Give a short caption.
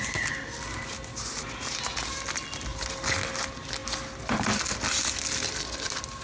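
Plastic packaging on a small earbuds retail box crinkling and tearing as it is handled and pulled open by hand, with scattered clicks and crackles.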